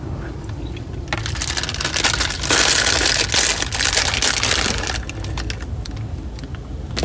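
Aluminium foil wrapper crinkling and rustling in irregular bursts as it is handled and opened, with fine crackly clicks; loudest about two and a half seconds in.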